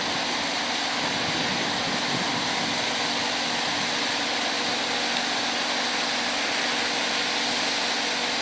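Steady rushing hiss of wind.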